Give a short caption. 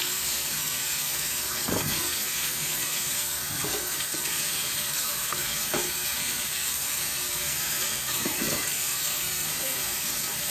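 Bathroom sink tap running steadily.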